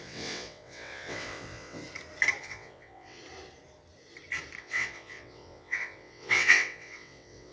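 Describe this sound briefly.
Handling noise from fitting wires into a WiFi mini smart switch module: scattered light clicks, taps and scrapes of plastic and wire.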